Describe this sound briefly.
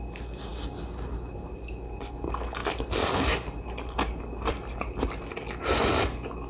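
A person slurping thin wheat noodles (somyeon) dressed in spicy sauce.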